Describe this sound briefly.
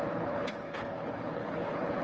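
TOS SN40C gap-bed lathe running steadily under power, its drive and gearbox giving a constant whine over a mechanical whir.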